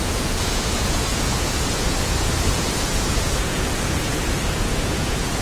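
Steady rushing of a waterfall pouring into a pool close by, an even unbroken wash of water noise; its upper hiss turns slightly duller about three and a half seconds in.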